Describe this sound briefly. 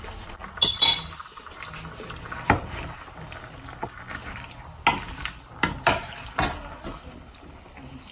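Irregular clinks, knocks and scrapes of a spoon against a can and a square skillet as cream of chicken soup is emptied into the pan and the chicken pot pie filling is stirred.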